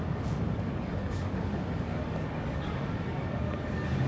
paris, avenue des champs-elysees, traffic
afternoon traffic with pedestrians and a police siren
international cityscapes - topographic field recordings and social ambiences
12 December 2009, ~13:00